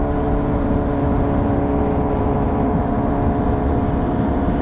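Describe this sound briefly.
A vehicle engine running at a steady speed over road and wind rumble.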